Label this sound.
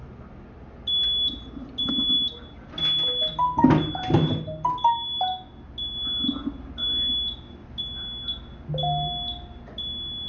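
fire alarm panel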